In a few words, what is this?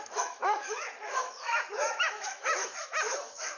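dog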